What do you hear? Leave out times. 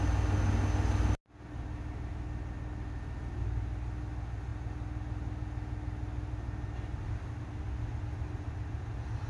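ET122-1000 Setsugekka diesel railcar idling while standing: a steady low engine rumble with a constant hum.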